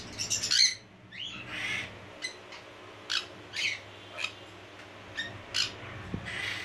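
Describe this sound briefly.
Jenday conures squawking.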